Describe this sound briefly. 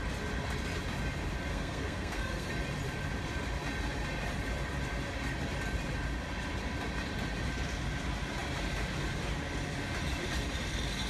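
Open-top coal hopper cars of a freight train rolling steadily past on steel rails: a constant low rumble with wheel clatter, over a thin steady wheel squeal.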